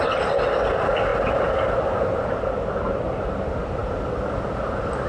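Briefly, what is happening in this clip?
Jet airliner flying low overhead on approach, its engines making a steady hum that swells as it nears.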